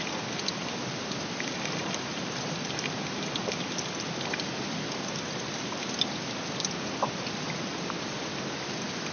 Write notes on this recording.
underwater activity in black contaiuner destined for cows to drink on the edge of the field, very hot afternoon. equip.: SD 722 + hydrophone CRT C55.